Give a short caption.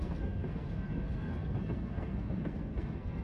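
Freight train cars rolling steadily past: a continuous heavy rumble, with the wheels clicking irregularly over the rail joints.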